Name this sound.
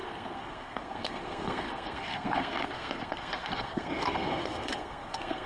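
camp gear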